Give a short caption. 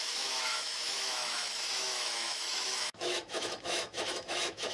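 Electric angle grinder with a sanding disc running with a high whine as it sands a wooden knife handle, the pitch wavering under load.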